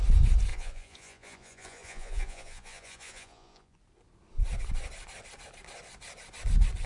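Paintbrush scrubbing and scraping acrylic paint around the mixing well of a plastic palette tray, in several bouts, with a few dull low thumps.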